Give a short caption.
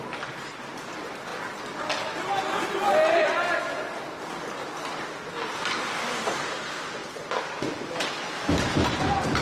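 Ice hockey in an indoor rink: sharp clacks of sticks and puck and thuds against the boards throughout, with shouting voices of players and onlookers at intervals.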